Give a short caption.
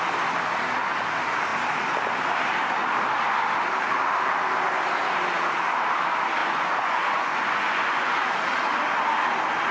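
Steady, even roar of freeway traffic.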